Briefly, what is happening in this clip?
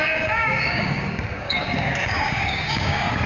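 A basketball dribbled and bouncing on a hardwood gym floor, with short impacts scattered throughout. Players' and onlookers' voices call out indistinctly the whole time.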